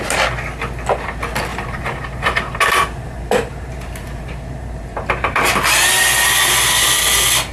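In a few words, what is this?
electric screwdriver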